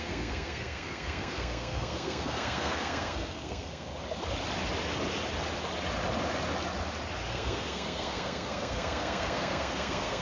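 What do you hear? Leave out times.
Small waves washing in on a sandy shore.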